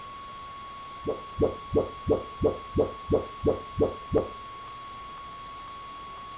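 A home-theatre speaker playing a rapid series of about ten short, low test pulses, roughly three a second, which then stop: the Onkyo receiver's Audyssey auto-setup measuring a speaker through the setup microphone.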